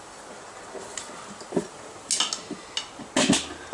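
Handling noise from the camera being repositioned: several short, sharp clicks and knocks, the loudest pair about three and a half seconds in.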